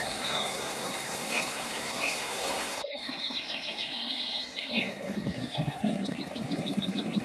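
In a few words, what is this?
songbird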